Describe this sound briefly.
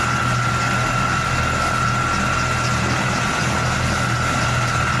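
Turbine helicopter running on the ground with its rotor turning: a loud, steady high turbine whine over a low rumble.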